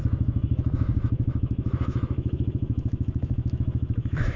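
Yamaha 700-class ATV's single-cylinder engine idling with an even, rapid putter. There is a short crunch about four seconds in.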